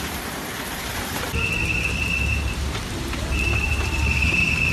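Heavy hail and rain falling, an even dense hiss. About one and a half seconds in, the sound changes to a lower rumbling downpour. Over it a steady high-pitched tone sounds twice, first for about a second, then for about two seconds.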